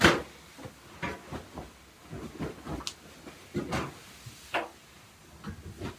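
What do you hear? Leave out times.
Laundry being moved by hand from a front-load washer into the drum of a stacked LG dryer: irregular soft thumps, knocks and rustling.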